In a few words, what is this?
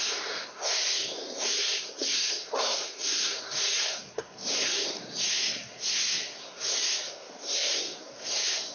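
pliers scraping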